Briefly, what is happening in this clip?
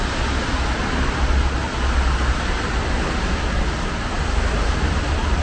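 Street traffic on rain-wet roads.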